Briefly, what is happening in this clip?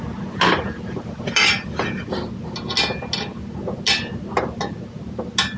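Irregular metallic clicks and clanks as tools and parts are handled at a walk-in cooler's evaporator fan motor and its wiring, over a steady low hum.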